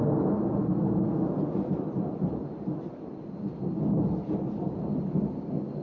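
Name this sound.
thunder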